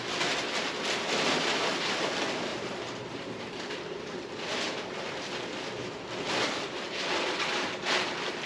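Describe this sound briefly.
Masking paper and tape being pulled off a freshly painted truck cab and crumpled: rustling, crinkling swishes that come and go.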